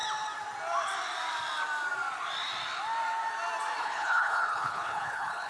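Many voices screaming and wailing at once, overlapping high cries that rise and fall, fairly faint. These are devotees in a trance at an exorcism gathering, whom the preacher treats as ghost-afflicted.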